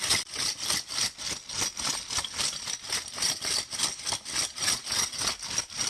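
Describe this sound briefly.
A handful of metal crown bottle caps being shaken together, giving a steady, rapid rhythmic jingling rattle of metal on metal.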